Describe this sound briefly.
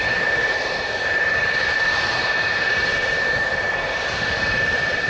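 F-4EJ Kai Phantom II's twin J79 turbojets running at taxi power: a steady high whine over a broad rushing jet noise, growing gradually louder as the jet taxis toward the listener.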